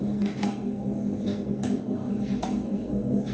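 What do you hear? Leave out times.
Steady low electrical hum.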